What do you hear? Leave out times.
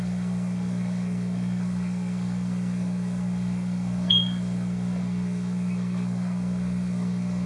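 Steady low electrical hum of an aquarium pump running.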